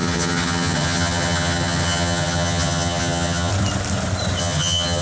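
Large vehicle engine idling steadily with a low hum.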